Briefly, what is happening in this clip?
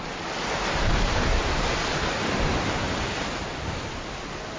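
Ocean surf.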